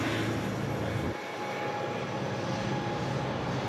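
Amtrak passenger train passing, its diesel locomotive pushing from the rear: a steady engine drone with a high whine. The low engine note drops out briefly just over a second in, then comes back as the locomotive nears.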